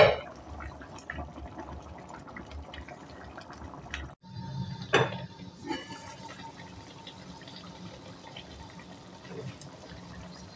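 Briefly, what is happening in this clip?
Two loud clatters of metal on metal from the aluminium cooking pot and its lid.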